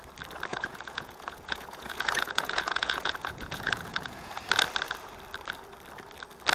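A bicycle with a child carrier riding along a road, its frame and carrier clattering and rattling irregularly over the surface, with a steady rumble of tyres and wind underneath.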